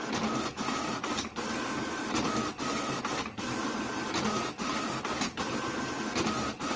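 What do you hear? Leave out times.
Printer running a long print job, feeding and printing sheets in a faint, steady mechanical rhythm with short, regular pauses.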